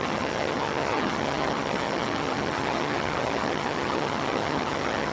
種瓜坑, 桃米里Puli Township - Streams and birds sound
Streams and birds sound, Upstream region of streams
Zoom H2n MS+XY
Puli Township, Nantou County, Taiwan